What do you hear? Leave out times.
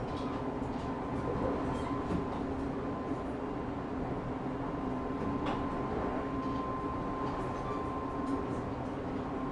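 JR Shikoku 8000 series electric multiple unit running at speed, heard from inside the car.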